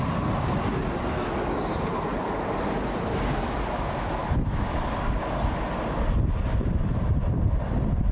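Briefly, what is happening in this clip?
London Midland Class 350 Desiro electric multiple unit approaching.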